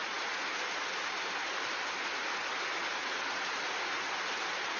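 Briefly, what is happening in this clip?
Heavy rain falling steadily, an even hiss with no separate drops, thunder or changes standing out.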